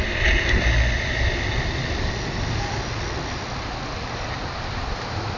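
Wind buffeting the microphone in gusts over the steady wash of surf.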